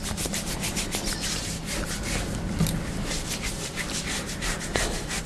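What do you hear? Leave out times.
Hands rubbing and scratching bare skin close to a microphone.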